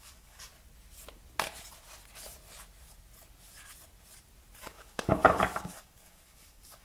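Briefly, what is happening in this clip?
A deck of tarot cards being shuffled by hand.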